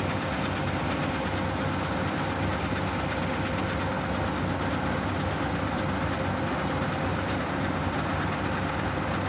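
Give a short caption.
CLAAS Crop Tiger 30 Terra Trac combine harvester running steadily while its unloading auger discharges paddy grain, the engine and machinery holding one constant pitch and level.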